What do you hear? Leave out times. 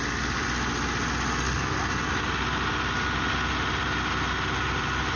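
Güldner G45a tractor's diesel engine running steadily while it pulls a larger tractor on a tow hitch.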